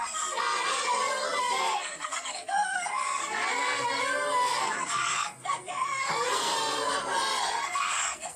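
A crowd of men and boys shouting together in chant-like phrases, with short breaks between phrases every few seconds.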